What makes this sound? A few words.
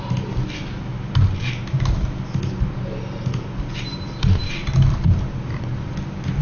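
mouse clicks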